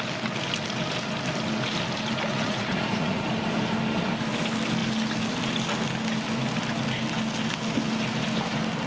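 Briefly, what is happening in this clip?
Chicken pieces deep-frying in hot oil in a wok, sizzling hard, over a steady low hum.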